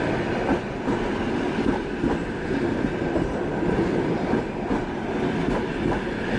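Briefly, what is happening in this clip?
Passenger coaches rolling past on the rails: a steady rumble of wheels, with frequent sharp clacks as the wheels cross rail joints.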